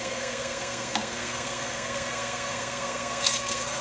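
Mini metal lathe running at a steady speed with a steady whine while a drill bores a steel blank. About three and a half seconds in, two short hisses from an aerosol spray can aimed at the cut.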